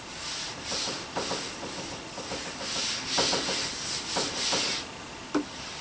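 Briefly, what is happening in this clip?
Hands rubbing and smoothing a sheet of paper pressed onto a gel printing plate, a soft dry swishing in a series of strokes that swell and fade, to transfer the paint onto the paper.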